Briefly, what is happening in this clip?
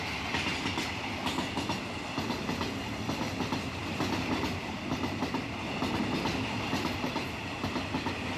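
Railway tank wagons of a freight train rolling past close by, their wheels clicking over the rail joints with a thin high squeal running through.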